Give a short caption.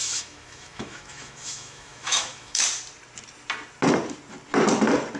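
Steel strapping being banded around a wooden crate: the metal band rattles and scrapes against the board, and a hand strapping tensioner is worked with runs of quick clicking strokes.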